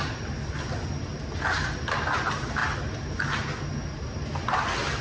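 Steel plastering trowel scraping across a wet base coat of plaster on a wall in several short strokes, over a steady low hum.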